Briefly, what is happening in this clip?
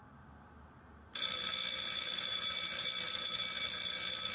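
SUNS wall-mounted electric alarm bell, switched on by a programmable break timer.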